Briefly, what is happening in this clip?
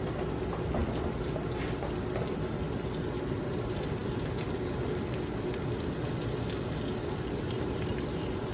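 Butter and pancake batter sizzling steadily in a hot nonstick frying pan.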